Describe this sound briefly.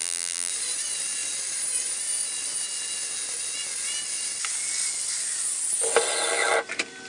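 Angle grinder with an abrasive disc cutting into the steel of a Craftsman ratchet handle, a steady hissing whine.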